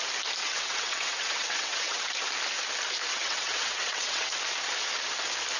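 A steady, even hiss with faint scattered ticks, like rain falling on a surface.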